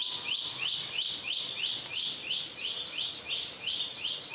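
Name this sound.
animal chirping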